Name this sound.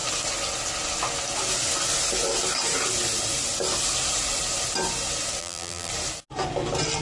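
frying food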